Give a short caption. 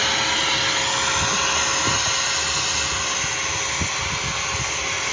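Steady, loud rushing hiss of air from a running motor-driven machine.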